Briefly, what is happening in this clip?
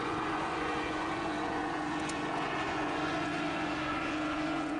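Freshly rebuilt ZiF-77 moped engine.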